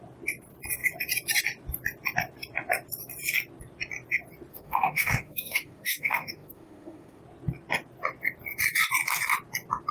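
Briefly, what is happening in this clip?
The point of a scissor blade scraping and crushing pressed eyeshadow powder in a palette's pans: irregular bouts of gritty scratching and crunching, with small clicks where the blade hits the pan, broken by short pauses.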